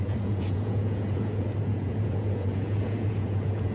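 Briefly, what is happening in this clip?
Steady low hum and background noise inside a shop, with a few brief rustles or knocks.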